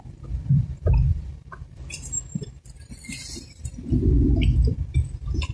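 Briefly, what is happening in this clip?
Noise inside a car driving in the rain: irregular surges of low rumble, with scattered light taps and clinks in between.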